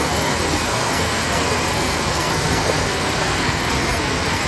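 Steady rushing of water pouring over a spillway, an even noise with no breaks.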